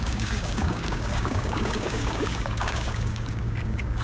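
Sea water lapping and splashing against a concrete seawall, with a steady low wind rumble on the microphone and many small irregular ticks.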